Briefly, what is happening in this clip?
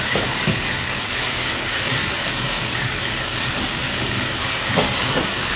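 Crushed ice rushing through a hose into a fishing boat's ice hold: a continuous hiss.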